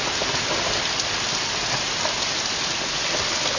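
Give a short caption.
Heavy thunderstorm downpour: dense, steady rain pounding on pavement and the ground.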